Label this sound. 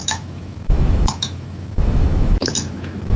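computer mouse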